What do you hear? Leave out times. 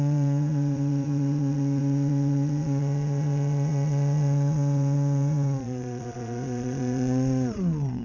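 Small brushless electric motor (RS2205 2300kv) spinning the propeller of an FPV foam plane, heard from the onboard camera: a steady, loud drone with a thin high whine over it, stepping slightly lower in pitch a few times as the throttle eases.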